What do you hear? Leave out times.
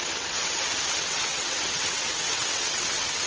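Waterfall pouring down a rock face into a pool.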